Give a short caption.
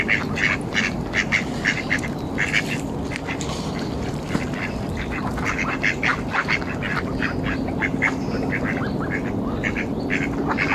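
Ducks quacking in many quick, repeated calls, over a steady low background rumble.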